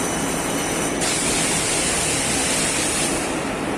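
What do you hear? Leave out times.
Gypsum board production line running: roller conveyors and their drive motors give a steady, loud mechanical rumble, with a high-pitched whine that comes and goes several times.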